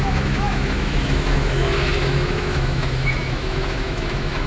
Kangle Rd., Yilan City - Selling vegetables sound
Rainy Day, At the crossroads, There are three vegetable vendors selling their voice, Traffic Noise, Binaural recordings, Zoom H4n+ Soundman OKM II